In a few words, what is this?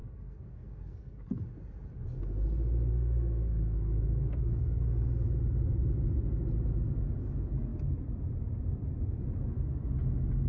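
car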